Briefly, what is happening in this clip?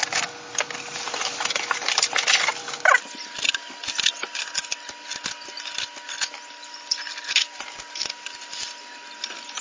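Cardboard carton and packaging being handled.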